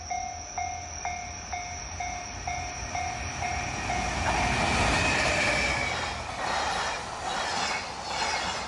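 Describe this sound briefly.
Japanese level-crossing bell ringing in a steady repeating ding.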